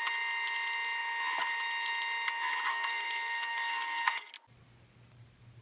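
WEN drill press motor running at speed with a steady whine, cutting off abruptly about four seconds in.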